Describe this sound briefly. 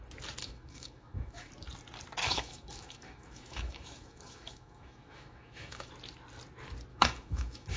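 Wooden spoon scooping a moist shredded chicken and vegetable mix from a stainless steel bowl and packing it into plastic containers: irregular wet plops with scattered knocks of the spoon against the bowl and container rims.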